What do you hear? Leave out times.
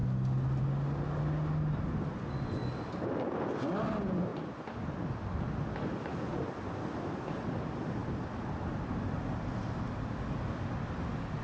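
Busy city road traffic.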